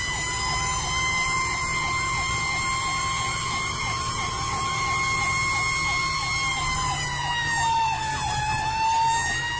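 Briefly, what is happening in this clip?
A fire engine's siren heard from inside the cab as it drives to a fire, holding a steady high tone.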